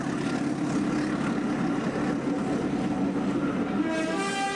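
Railway locomotive running steadily, with a single short toot just under a second long about four seconds in.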